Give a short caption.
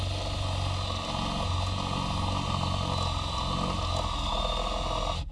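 Cordless drill running steadily under load as its bit bores into a plastic panel.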